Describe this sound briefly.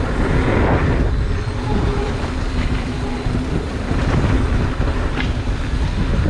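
Wind rushing over the camera microphone and tyres rumbling on a dirt trail as a mountain bike rides fast, with a few short knocks from bumps.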